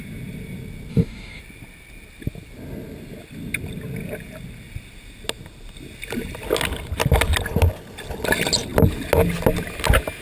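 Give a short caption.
Underwater sound picked up by a diving camera while a freediver swims: muffled water movement with scattered clicks and knocks of gear.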